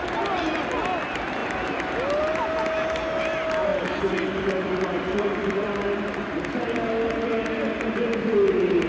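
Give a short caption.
Large football stadium crowd chanting and applauding.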